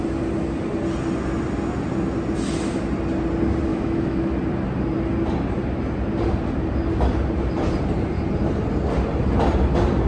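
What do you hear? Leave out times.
New York City subway train moving through the IRT 7th Avenue line station.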